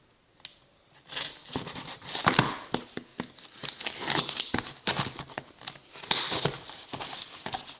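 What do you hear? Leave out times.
Small knife slitting the packing tape on a cardboard mailing box, with scraping, tearing and rustling as the box is worked open.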